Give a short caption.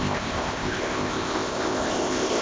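Rain falling and floodwater running, a steady rushing noise that changes abruptly a few times. It starts as rain on a wet road beside a flooded ditch, grows louder as water rushes around a storm-drain box, and ends with runoff pouring down a concrete spillway.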